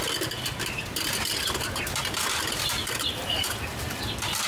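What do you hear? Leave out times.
Busy street-stall noise: a steady low rumble with frequent small clinks and clatters, like metal and dishes being handled.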